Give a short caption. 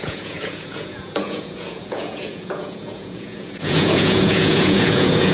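Steel spoon stirring spice powders into an onion-tomato masala in a metal kadai, with scattered clicks and scrapes of spoon on pan.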